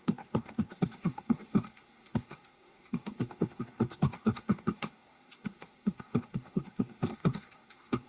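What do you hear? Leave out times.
Ink pad tapped again and again onto a rubber stamp to ink it.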